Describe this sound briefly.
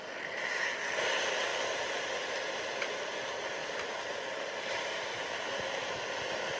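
A stack of bacon slices sizzling in a frying pan.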